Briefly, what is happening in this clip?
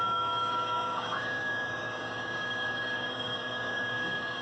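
CNC router table running: the steady drone of its 10 hp vacuum hold-down pump and dust collector under a high whine from the machine that jumps down and back up in pitch several times as the program runs.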